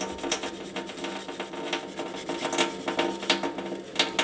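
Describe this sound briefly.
Tap water running into a stainless steel sink while a stiff brush scrubs a wet steel axe head, with scratchy scraping and sharp clicks throughout.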